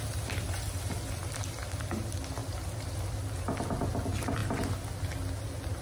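Mutton pieces frying in oil in a wok, crackling and spitting, while a wooden spatula stirs and scrapes them, most busily about three and a half seconds in. A steady low hum runs underneath.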